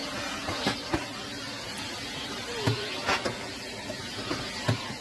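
Upright vacuum cleaner running steadily as its wand attachment sucks loose debris from the floors of a wooden dollhouse, with a few light knocks as the tool bumps the dollhouse.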